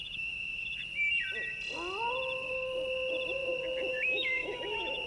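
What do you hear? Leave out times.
Nature ambience.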